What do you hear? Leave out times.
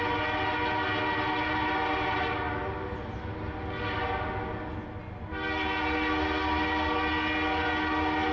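EMD diesel locomotive's multi-chime air horn sounding four long blasts for a grade crossing, the last two split by only a brief break.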